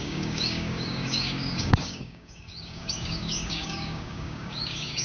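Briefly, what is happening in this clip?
A chorus of small birds chirping and twittering continuously in woodland.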